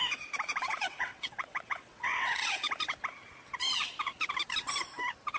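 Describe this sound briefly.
Common moorhen calling: many short, loud clucking calls in irregular bunches with brief pauses, a bird-call recording of the kind played as a lure for trapping.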